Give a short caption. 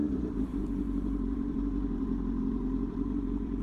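Kawasaki Ninja sport bike's engine under way.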